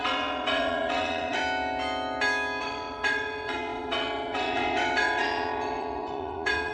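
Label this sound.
carillon bells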